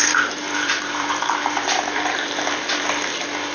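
A thin stream of hot chicory drink poured into a ceramic cup. It splashes loudest in the first half second, then runs on as a steady trickle while the cup fills.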